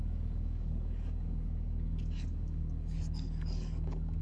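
Steady low road rumble inside a moving car's cabin, with a few light rustles from the camera being handled about halfway through.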